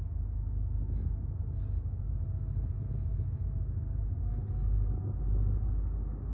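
A ferry's engines running with a deep, steady rumble and a faint steady whine above it, growing a little louder about five seconds in.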